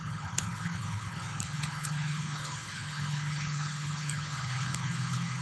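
A steady low mechanical hum, like a motor or engine running, its pitch dropping slightly about four and a half seconds in, with a few faint clicks of a plastic pen tube being handled.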